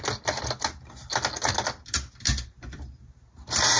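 Irregular clicks and taps of an HO-scale Bachmann F9A model locomotive being handled on plastic track, then near the end its pancake motor starts and runs with a loud, steady whir.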